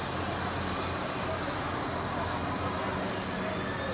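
Carnival midway ambience: a steady low machine drone under the chatter of a crowd.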